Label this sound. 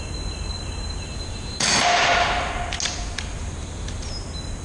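air rifle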